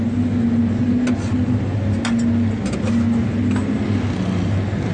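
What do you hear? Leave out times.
Two metal spatulas chopping and scraping an ice cream mixture on a steel cold plate, with frequent irregular clicks and scrapes of metal on metal. A steady low hum runs underneath.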